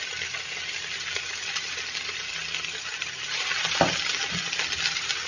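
Hot oil sizzling and crackling in a frying pan as hand-squeezed, salted mustard greens drop in onto frying vegetables. There is a single thump about three and a half seconds in.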